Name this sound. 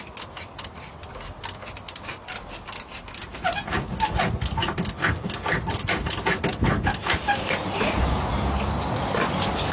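hose clamp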